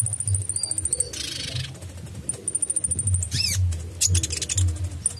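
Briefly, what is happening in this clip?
Caged sunbird (the 'kolibri ninja' of Indonesian bird-keepers) singing without a break: fast, sharp, high chirps and trills.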